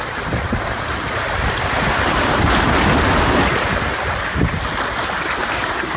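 Sea surf washing steadily with wind buffeting the microphone; the wash swells about two and a half seconds in.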